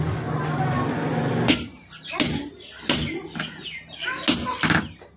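Hand hammer striking metal on a steel anvil: about six sharp blows, starting a little under two seconds in, the first several each followed by a bright metallic ring.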